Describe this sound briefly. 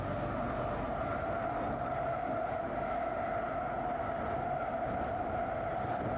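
Shanghai Metro Line 11 train running at speed, heard from inside the carriage: a steady rumble of the wheels on the rails with a steady whine over it.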